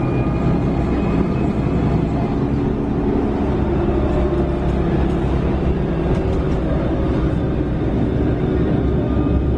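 Mercedes-Benz Citaro G articulated bus with a natural-gas (CNG) engine and ZF automatic gearbox, heard from inside the cabin while under way: a steady low rumble of engine and road noise.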